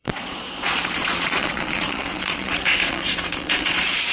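Sharp click at the start, then Christmas wrapping paper crinkling and rustling in irregular bursts as a large flat gift is unwrapped by hand, growing louder and denser near the end as the paper is torn open.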